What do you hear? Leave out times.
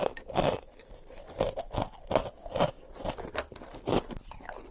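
Crunching bites into hard crushed ice, with chewing.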